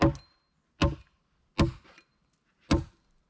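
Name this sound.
hatchet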